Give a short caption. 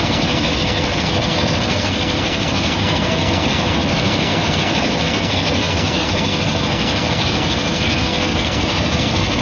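JCB 3DX backhoe loader's diesel engine running steadily under load while the backhoe digs sand, an even, unbroken machine noise with a faint constant hum.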